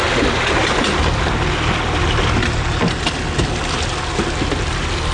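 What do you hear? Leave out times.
Outboard motor running steadily as a small boat travels across the water, with the rush of water off the hull and wind on the microphone.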